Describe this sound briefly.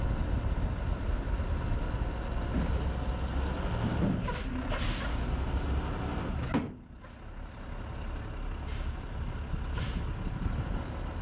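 Heavy truck's diesel engine running, with several short hisses of compressed air from the air brake system.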